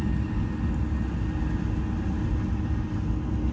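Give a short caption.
Airbus A321 jet engines heard inside the cabin.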